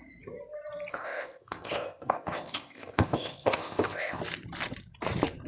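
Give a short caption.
Fingers squeezing and mixing rice with dal on a metal plate: irregular wet squishing and small clicks and taps, close to the microphone.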